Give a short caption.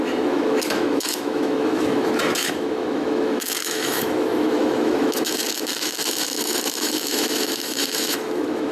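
Stick (MMA) welding arc from a 3 mm rutile electrode at 80 amps, crackling as it is struck and broken off again and again. This is welding with arc breaks, the electrode pulled away sharply each time so the arc goes out. A few short snaps come first.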